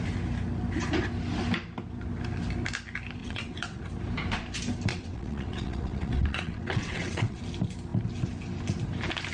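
Plastic zip-top bag of flour crinkling and rustling while spice powder is shaken in from a plastic shaker jar, with small clicks and taps of the jar and its lid. A steady low hum under it stops after a sharp knock about one and a half seconds in.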